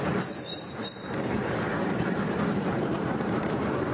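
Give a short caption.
Miniature ride-on railway train running along ground-level track, giving a steady rumble and rattle of wheels on rail.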